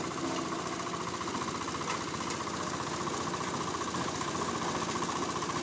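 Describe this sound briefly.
Engine-driven grass chopper running with a fast, even pulse as green forage stalks are fed into it and cut.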